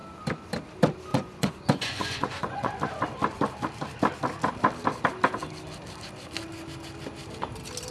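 A stone pestle pounding in a stone mortar: a steady run of sharp knocks, about three a second, that stops about five and a half seconds in, after which only a few faint clicks are heard.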